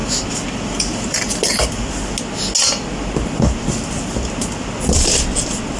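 A handful of short knocks and rustles as things are handled and packed into a cardboard carton, loudest about two and a half seconds in and again toward the end.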